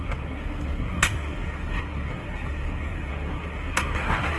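Yamaha two-stroke outboard motor running at a steady idle, a low rumble, with a sharp click about a second in and a knock near the end.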